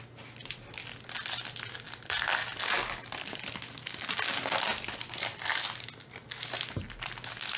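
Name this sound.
card pack wrapper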